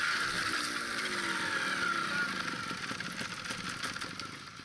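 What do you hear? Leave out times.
Trials motorcycle engine running with the bike lying on its side after a fall.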